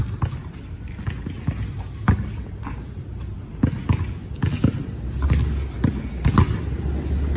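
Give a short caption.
A basketball bouncing on an outdoor asphalt court: sharp, irregularly spaced bounces.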